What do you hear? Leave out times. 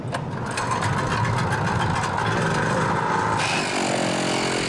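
Vehicle engine running steadily as it drives, with a few sharp knocks and rattles.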